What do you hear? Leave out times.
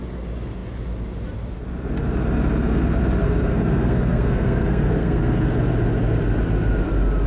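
Kenworth semi-truck's diesel engine running loudly as the rig pulls slowly forward with a van trailer.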